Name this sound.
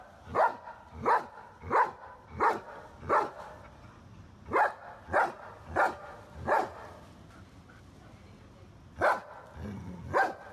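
dog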